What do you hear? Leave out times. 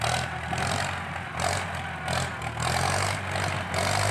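Ford 6640 tractor's diesel engine working under load as its front blade pushes soil. The engine note drops back and picks up again several times.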